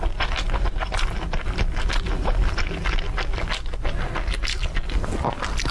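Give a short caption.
Close-miked chewing: a dense, irregular run of small crackling clicks as a mouthful is chewed with the lips closed.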